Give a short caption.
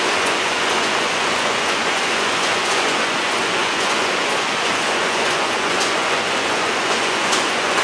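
A steady, even hiss with a few faint soft ticks, no pitch and no rhythm.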